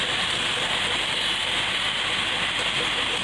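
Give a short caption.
Empty cigarette-tube making machine running, a steady, dense mechanical noise with a strong hiss-like upper band.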